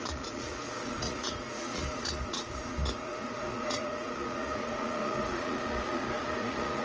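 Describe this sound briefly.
Egg, pork and rice being stir-fried in a wok: a metal spatula scraping and tapping against the wok.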